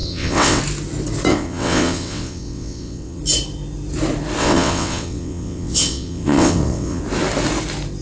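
Kitchenware clinking and knocking around a glass mixing bowl on a kitchen scale as ingredients are put into it: about seven separate taps and knocks, the sharpest about one second and six and a half seconds in.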